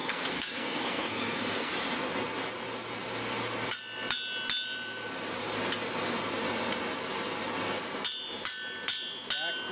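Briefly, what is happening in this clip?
A gas torch hisses steadily as it heats a steel bar. After a cut, a hammer strikes steel on an anvil in quick groups of blows, each strike ringing, as it curls a hinge strap around a pin in a bending jig to form the hinge barrel.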